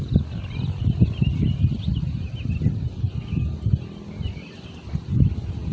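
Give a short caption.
Gusty wind buffeting the microphone in uneven rumbling blasts, with birds chirping steadily in the background.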